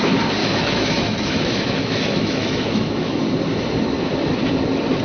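Rigi rack railway train climbing a steep grade, heard from inside the car: a steady running rumble and hiss from the wheels and drive.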